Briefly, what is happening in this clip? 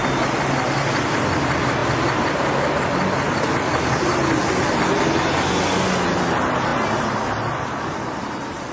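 Busy city street traffic: a steady rumble and hiss of passing vehicles.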